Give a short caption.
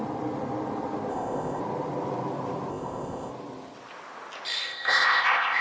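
Dark, sustained horror-film drone of layered held tones.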